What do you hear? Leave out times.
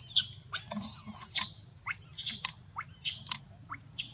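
Baby macaque screaming in a rapid string of short, high-pitched squeals, some rising and falling in pitch.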